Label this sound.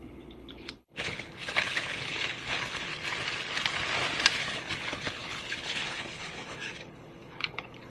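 bubble wrap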